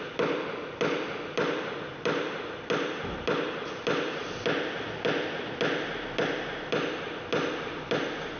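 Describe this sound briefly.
Paintless dent repair tapping: a small hammer striking a knockdown tool against an Audi Q5 door skin, knocking down a high crease line near the hinge. A few scattered taps.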